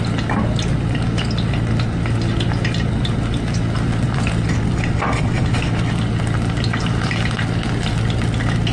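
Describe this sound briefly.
Battered chicken pieces deep-frying in a skillet of hot vegetable oil: a steady sizzle full of small crackling pops.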